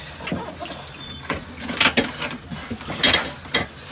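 A few sharp knocks and rattles of a trap cage being handled and shifted about, the loudest about three seconds in.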